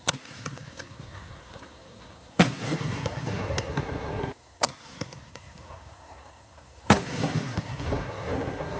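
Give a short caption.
5-inch aerial canister shells firing one after another.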